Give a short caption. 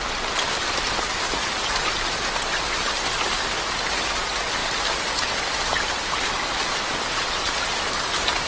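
Steady rain falling and splashing into puddles of standing water.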